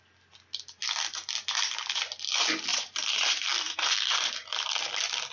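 A baseball card pack wrapper crinkling and tearing as it is opened, a run of crackly rustles starting about half a second in.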